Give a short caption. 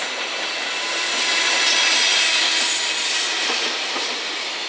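Container freight train hauled by an EF210 electric locomotive passing at close range.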